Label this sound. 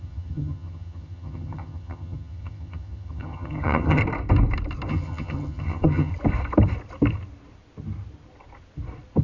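fish splashing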